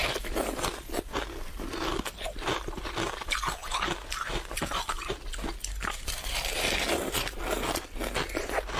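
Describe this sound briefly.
Frozen cola ice bitten and crunched between the teeth: a dense, unbroken run of sharp cracks and crunches.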